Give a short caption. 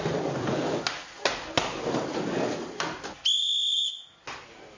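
Skateboard riding a wooden mini ramp: the wheels rumble over the plywood in swelling runs, broken by many sharp clacks of the board and trucks hitting the coping and landing.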